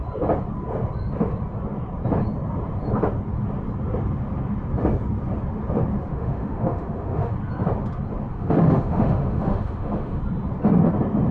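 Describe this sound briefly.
JR West 223 series 5000 electric multiple unit running along the line, heard from on board.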